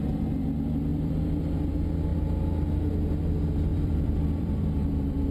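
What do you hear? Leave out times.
A 1989 BMW 325i's original M20B25 straight-six running hard on track through a Spec E30 exhaust with aftermarket muffler, heard from inside the gutted cabin. The engine note repeatedly climbs in pitch and drops back as it works through the gears, over steady road noise.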